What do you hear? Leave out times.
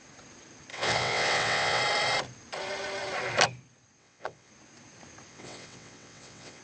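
Small electric motor of a handheld power tool running in three bursts.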